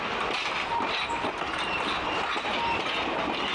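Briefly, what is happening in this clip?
EMD GP7 diesel locomotive.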